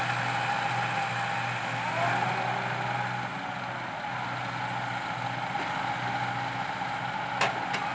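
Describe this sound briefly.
Komatsu PC80 excavator's diesel engine running steadily under working load as it digs soil and swings to load a dump truck.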